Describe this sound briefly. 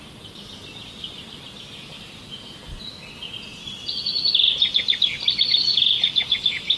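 A songbird singing the same phrase over and over.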